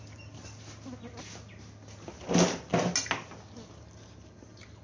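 Two short, loud calls from a farm animal, about two and a half and three seconds in, over a faint steady hum.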